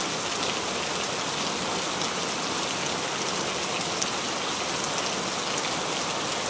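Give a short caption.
Heavy rain falling steadily: a dense, even hiss of drops that does not change.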